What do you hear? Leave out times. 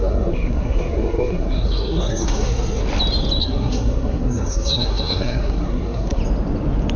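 Small songbirds chirping and whistling in short, high phrases, one after another, over a faint low rumble.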